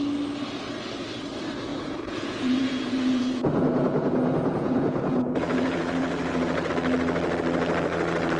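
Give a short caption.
Helicopter running: a steady engine and rotor drone with a held hum.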